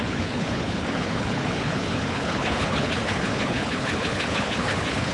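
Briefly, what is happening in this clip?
Turbulent outflow water from a hydroelectric power plant churning in swirling vortexes, a steady deep rush with no break.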